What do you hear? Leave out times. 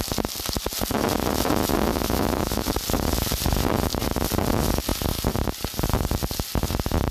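Diced red onions sizzling as they fry in a stainless steel pan. The sizzle is loud and crackling as they go into the hot pan.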